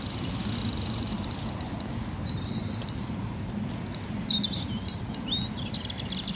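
Small birds chirping in short, high, wavering phrases over a steady low outdoor background noise.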